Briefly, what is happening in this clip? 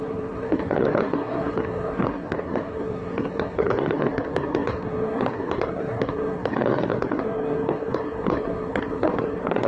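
Fireworks display heard from about 700 m away.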